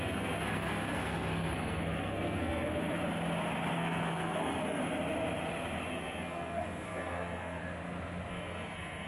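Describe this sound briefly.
Siemens Desiro Classic diesel multiple unit approaching and passing close by.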